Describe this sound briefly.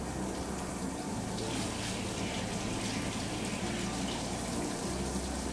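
Handheld shower head running steadily, its spray hitting a wet cat and splashing on the bathroom floor as the cat is rinsed after shampooing.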